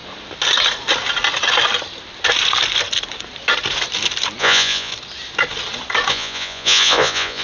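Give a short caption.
Long-handled metal rake scraping over the clay floor of a wood-fired mud oven, dragging out the glowing embers to clear it for baking bread. It goes as a run of irregular scraping strokes.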